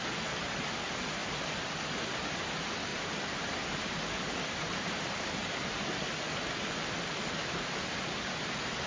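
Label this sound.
waterfall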